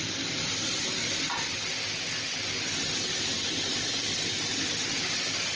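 Cubes of pork sizzling as they brown in a pan, stirred with a metal spoon, with one sharp clink of the spoon against the pan about one and a half seconds in.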